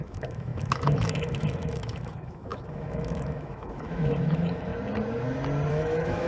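Electric motors of a PathWay Off Road ES6 S self-balancing personal transporter whining under a low rolling rumble, the whine growing louder and rising slowly in pitch toward the end as it speeds up. A few sharp clicks about half a second in.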